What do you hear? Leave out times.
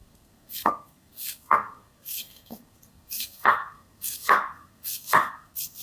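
A cleaver cuts through cucumber on a wooden cutting board, each stroke a sharp knock. The strokes start slow and spaced.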